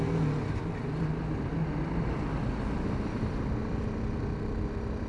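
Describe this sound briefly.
BMW G310GS single-cylinder motorcycle engine running while riding along a road, under wind and road noise.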